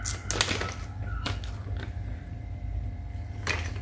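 Small seals and parts from a valve repair seal kit being tipped out and handled on a tabletop: a few scattered light clicks and taps, over a steady low hum.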